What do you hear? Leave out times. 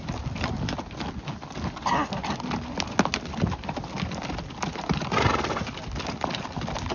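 Hoofbeats of a string of pack mules walking on a packed dirt trail, an irregular overlapping clip-clop of many hooves.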